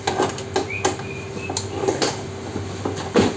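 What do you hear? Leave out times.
Screwdriver and hands working on the casing and frame of a Tally T5040 passbook printer: scattered clicks and knocks of tool and plastic parts at irregular intervals.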